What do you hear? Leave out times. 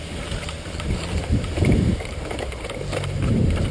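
Mountain bike riding down a rocky forest singletrack, heard from a camera on the bike or rider. The tyres crunch over stones and roots.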